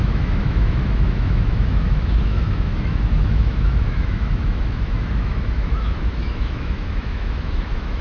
cologne, stadtgarten, unter Hasel Baum, nachmittags - cologne, stadtgarten, unter hasel baum, nachmittags
unter haselbaum nahe weg stehend - stereofeldaufnahmen im juni 08 - nachmittags
project: klang raum garten/ sound in public spaces - in & outdoor nearfield recordings